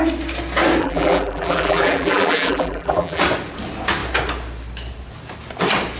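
A series of irregular rough scraping and rubbing noises as a painting on a wooden stretcher is handled.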